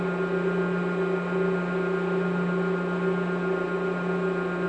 This is the biggest dump of Belgium. A big pump is extracting gas from the garbages. The recorder is placed into the pump snail form.